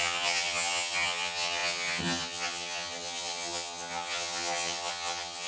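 Fresh curry leaves crackling and spitting in hot oil with garlic and fenugreek seeds, a dense steady run of fine pops as a wooden spatula stirs them in a nonstick kadai.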